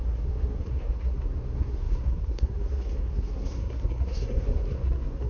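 A dog panting while walking along a dirt path through brush, with footsteps and rustling of grass over a steady low rumble.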